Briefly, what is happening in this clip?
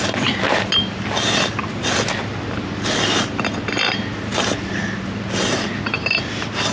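Irregular metallic clicks, clinks and scrapes from hands and tools working on a mailbox ground-screw anchor at the foot of a 4x4 post, some clicks ringing briefly, over a steady low hum.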